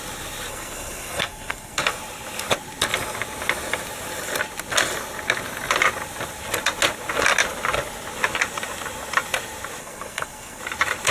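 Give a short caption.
Toy tram rolling along a wooden track: irregular light clicks and rattles as its wheels run over the rails and sleepers.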